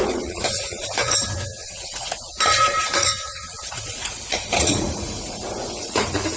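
Steel ladle clinking against the side of a steel saucepan of sugar syrup, several separate clinks, with the loudest one about two and a half seconds in ringing on briefly like struck metal.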